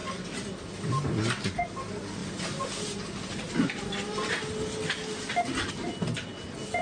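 Supermarket hubbub: distant voices, clattering and knocks, with short checkout-scanner beeps every second or so.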